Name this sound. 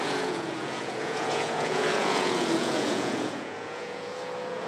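race car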